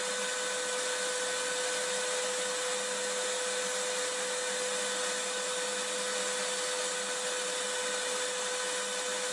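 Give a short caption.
Vacuum cleaner motor running steadily: an even hiss with a constant high whine.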